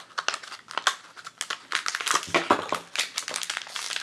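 Clear plastic packaging crinkling and crackling in the hands as a small keychain box is opened and the keychain is pulled out of its plastic bag: a quick, uneven run of sharp crackles.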